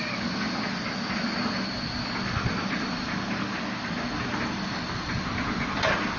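Concrete mixer running, its drum turning with a steady rumble and clatter. A single sharp knock about six seconds in.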